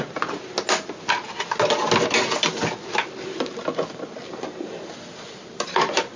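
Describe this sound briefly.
Clicks and knocks of a die-cutting machine's plastic platform and metal plates being handled.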